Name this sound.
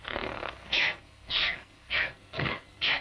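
snoring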